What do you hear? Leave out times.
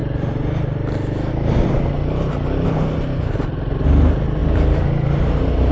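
Royal Enfield Himalayan 450's single-cylinder engine running steadily while riding a rough off-road trail, with scattered knocks and rattles over the bumps.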